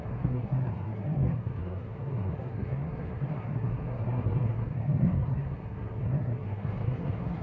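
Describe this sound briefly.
Truck's diesel engine running steadily, heard from inside the cab as it pulls along a wet highway, with a steady hiss of tyres and rain over the low drone. The pitch rises briefly a couple of times as it gathers speed.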